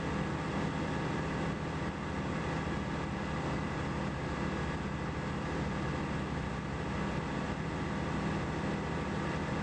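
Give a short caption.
Single-engine light aircraft's piston engine and propeller droning steadily in cruise, with rushing air, heard from a camera mounted on the outside of the plane beside the propeller.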